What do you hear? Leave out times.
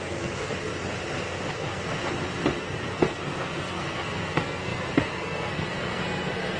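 JNR Class D51 steam locomotive D51 200 working a train.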